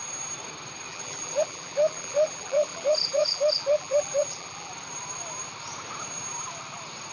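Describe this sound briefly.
White-eared brown dove cooing.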